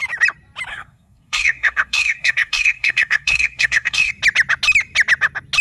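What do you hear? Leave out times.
Grey francolin calling.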